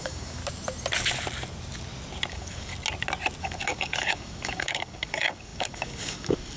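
Hands handling a DJI Phantom 1 quadcopter and the GoPro mounted on it: irregular clicks, taps and knocks of fingers and plastic against the camera housing, busiest in the middle, with a brief rustle near the start. A low steady rumble runs underneath.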